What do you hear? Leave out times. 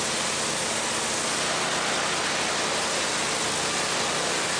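High-pressure water spray from a long wand hissing steadily against a tiled wall, over the steady hum of an engine-driven pump.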